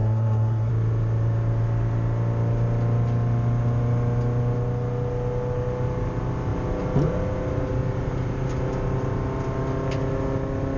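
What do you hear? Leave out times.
MGF race car's engine heard from inside the cockpit at speed on track.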